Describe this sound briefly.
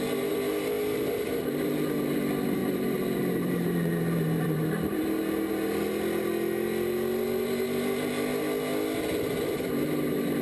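Race truck engine under load.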